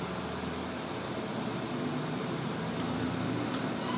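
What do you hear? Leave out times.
KiHa 47 diesel railcar pulling away from a station, heard from inside the car.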